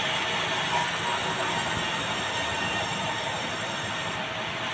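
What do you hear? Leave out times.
Sawmill band saw running and sawing meranti boards, a continuous dense mechanical noise with rattling from the machine and its feed rollers.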